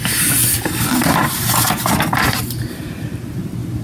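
A picture book's page being turned by hand: a brief swish of paper, then a few crisp rustles and taps over the next second and a half.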